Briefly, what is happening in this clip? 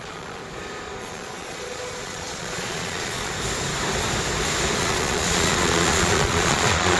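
Wuppertal Schwebebahn suspended monorail car running along its overhead steel track.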